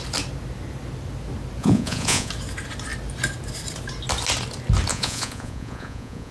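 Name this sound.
packaging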